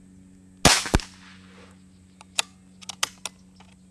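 Unmoderated Brocock Grand Prix S6 .22 PCP air pistol firing one shot: a sharp, loud crack, followed about a third of a second later by a second, quieter crack. Then several light metallic clicks as the action is worked for the next pellet.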